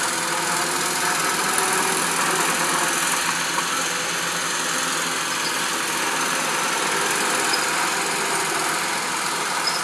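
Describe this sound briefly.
Caterpillar 953 crawler loader's diesel engine running while it grades dirt.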